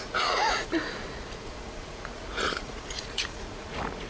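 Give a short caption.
A person eating hot kabocha squash porridge from a ceramic bowl.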